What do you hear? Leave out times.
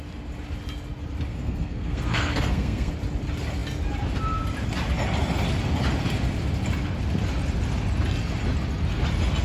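Freight cars of a local train rolling past, wheels clattering over the rail joints in a steady heavy rumble.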